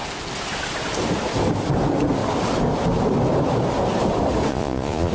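Loud rush of floodwater surging down a narrow street, a dense steady roar that swells about a second in.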